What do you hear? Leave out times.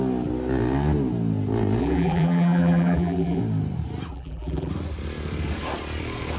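Yamaha R15 sport bike's single-cylinder engine revving hard while its rear wheel spins in shallow stream water during a burnout.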